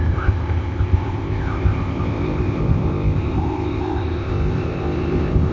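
Vehicle engine and road rumble heard from a moving vehicle, steady throughout, with a hum that grows stronger about halfway through and faint voices in the background.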